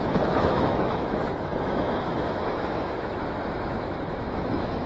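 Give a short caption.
Ocean surf washing over nearshore rocks, with wind buffeting the microphone: a steady, even wash with no distinct events.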